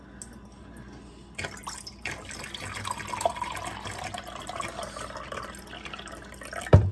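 Water pouring from a plastic filter pitcher into a mug, a steady trickling stream. A short thump near the end.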